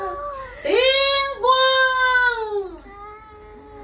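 Woman singing a cải lương (Vietnamese reformed opera) passage: two long held notes, the first starting about a second in, the second just after it, each bending down in pitch as it ends, then a soft trailing phrase near the end.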